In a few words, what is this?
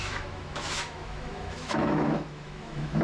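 putty knife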